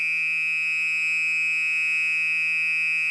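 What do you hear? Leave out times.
Older Gentex SHG horn strobe sounding a loud, steady, continuous high-pitched horn tone, set off by a pull station.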